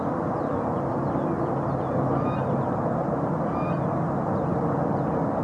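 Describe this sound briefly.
Steady low outdoor rumble with a few faint, high bird chirps over it.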